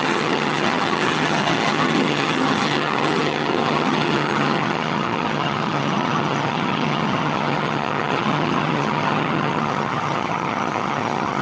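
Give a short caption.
Boeing 737-700's CFM56-7B turbofans spooling up to takeoff power.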